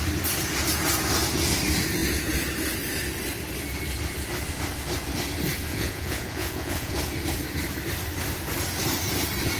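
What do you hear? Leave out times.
Covered grain hopper cars of a freight train rolling past close by: a steady low rumble with the wheels clicking over the rail joints.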